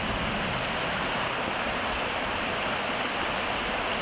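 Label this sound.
creek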